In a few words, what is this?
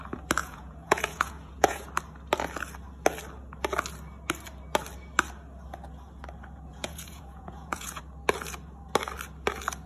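spoon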